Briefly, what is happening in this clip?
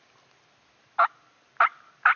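A bird calling: eleven loud notes, the first few spaced irregularly.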